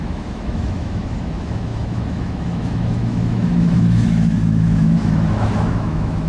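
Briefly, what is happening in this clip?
A motor vehicle engine running over a steady low road rumble.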